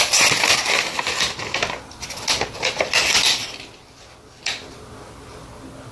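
Paper rustling and a quick run of light ticks and knocks as a flashlight is handled and set on a sheet of notebook paper. These stop about three and a half seconds in, and a single sharp click follows about a second later.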